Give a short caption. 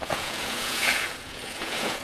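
Car wash sponge soaked in soapy water squeezed by hand over and over.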